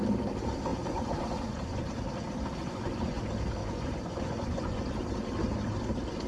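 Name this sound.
water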